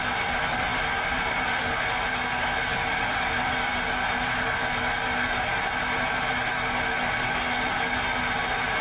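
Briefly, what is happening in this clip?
Steam tank locomotive standing at the platform and hissing steam steadily.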